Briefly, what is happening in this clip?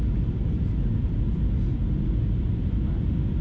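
Steady low rumble of an Airbus A320neo in descent, heard inside the cabin: the even drone of airflow and the engines.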